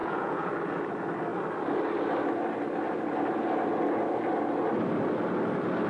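Boeing B-17 Flying Fortress's Wright Cyclone radial engines running at taxi power as the bomber starts to roll, a steady drone.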